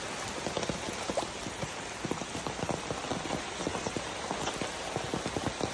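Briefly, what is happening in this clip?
Steady rain falling on foliage and wet ground, an even hiss of patter.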